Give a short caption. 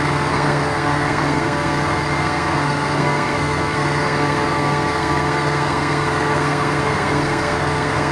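Engine of a truck-mounted cherry picker running steadily, a constant drone that holds one pitch throughout.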